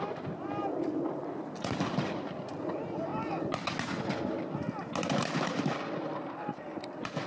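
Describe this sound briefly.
Black-powder muskets firing blank charges: about a dozen sharp cracks, each trailing off in an echo. Single, spaced shots come first.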